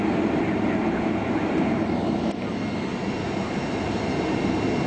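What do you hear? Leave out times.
Boeing 767 jet engines and cabin noise heard from inside the cabin, a steady loud rumble with a whine.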